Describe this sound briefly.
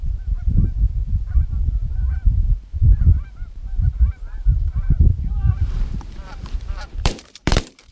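Canada geese honking over and over as a flock comes in to the decoys, over a low rumble of wind on the microphone.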